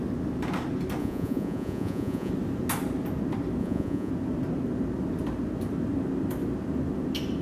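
Small metallic clicks and taps of washers and hex nuts being threaded by hand onto a busbar end feed's terminal studs, with the sharpest click about three seconds in. A steady low hum runs underneath.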